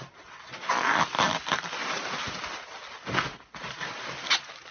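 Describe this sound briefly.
Plastic bubble wrap crinkling and rustling as it is handled and unwrapped.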